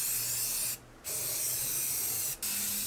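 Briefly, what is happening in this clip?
Aerosol spray paint can spraying in a series of bursts of hiss, some long and some short.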